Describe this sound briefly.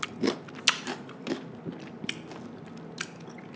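Close-miked chewing of crisp marinated cucumber slices: irregular sharp crunches, often several in quick clusters, over wet chewing.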